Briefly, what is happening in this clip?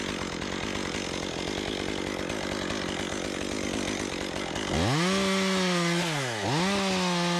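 Stihl top-handle chainsaw cutting limbs, revved up and let back down in a series of short bursts.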